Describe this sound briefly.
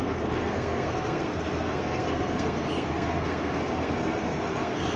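Steady drone of a controlled broiler shed's ventilation fans, with scattered short cheeps from the 22-day-old broiler chickens dotted over it.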